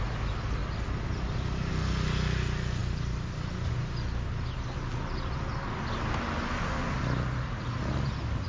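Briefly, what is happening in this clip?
Street traffic with car engines running: a steady low engine rumble, with passing vehicles swelling louder a few times.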